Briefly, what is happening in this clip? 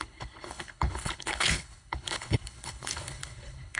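Paper being handled on a craft table: scattered rustling and scratchy crackles.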